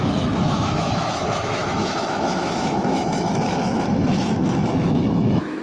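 KAI T-50B jet trainer's afterburning turbofan engine at takeoff power, a loud steady roar as the jet leaves the runway and climbs away. Near the end the roar cuts off abruptly to a quieter steady background.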